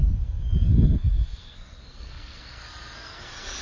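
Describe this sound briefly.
Brushless electric motor of an Arrma Infraction V2 RC car running on 6S.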